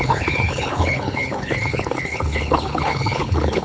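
A flock of young chickens feeding, with short high chirping calls repeated every half second or so over light pecking taps.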